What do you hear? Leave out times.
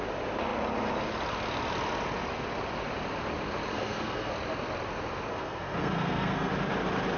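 Mercedes-Benz fire engine's diesel engine idling close by, a steady run with a low hum.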